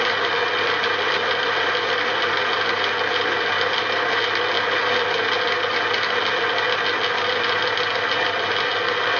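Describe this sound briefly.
Metal lathe running steadily, its headstock gears giving a constant rattling whir.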